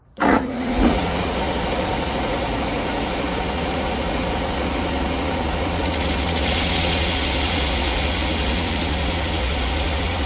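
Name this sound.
grinder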